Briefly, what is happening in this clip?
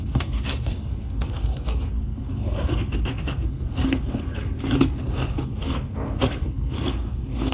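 Close-up biting and chewing of chunks of humidifier freezer frost.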